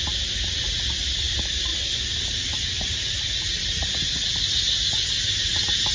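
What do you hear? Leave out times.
Steady, unbroken high-pitched droning of insects in the trees, with a low rumble underneath.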